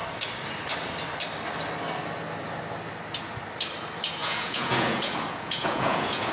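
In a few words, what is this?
metal clanking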